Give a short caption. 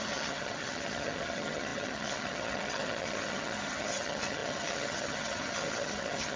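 Wood lathe running with a steady motor hum while a turning tool cuts and scrapes along a spinning wooden mallet handle, with a few brief sharper catches.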